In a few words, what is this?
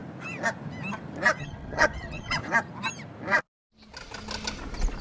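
goose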